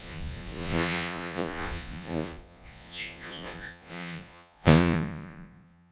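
Latex balloons rubbing and squeaking under a person's weight as they climb onto the balloon column, then one sudden loud balloon pop about four and a half seconds in.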